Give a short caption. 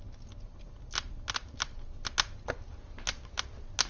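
Douglas fir logs burning in an open fireplace, crackling with frequent, irregular sharp pops of varying loudness over a low steady rumble.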